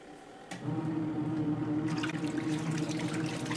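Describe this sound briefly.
Kuppet twin-tub portable washer's wash motor driving the pulsator, with water churning and sloshing in the tub.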